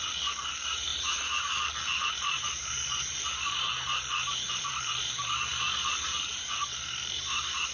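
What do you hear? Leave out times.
A dense chorus of rice field frogs calling for mates, many overlapping rapid croaks running together into one continuous din.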